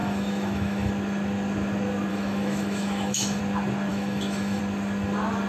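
A steady low hum with faint room noise, and a single sharp click about three seconds in.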